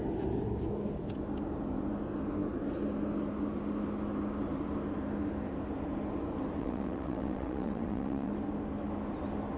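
Boat motor running steadily, a constant low hum under a dense rushing noise.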